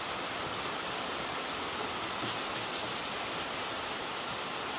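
Steady rushing hiss of heavy rain and running water, even throughout, with a couple of faint clicks about halfway through as plastic jerry cans are handled.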